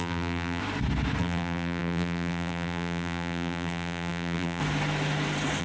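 Washing machine spinning with a load that may be out of balance: a quick run of low knocks about a second in, then the drum and motor turning with a steady low hum.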